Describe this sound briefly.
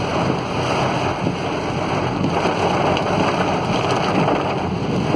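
Fast-flowing floodwater rushing and splashing in a steady wash of noise, with wind buffeting the microphone.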